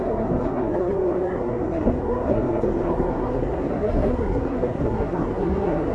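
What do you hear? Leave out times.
R68A subway train running through the tunnel, heard from inside the car as a steady rumble of wheels and motors on the rails.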